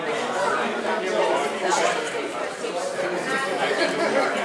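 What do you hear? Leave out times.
Many people talking at once in a large hall: overlapping chatter with no single voice standing out.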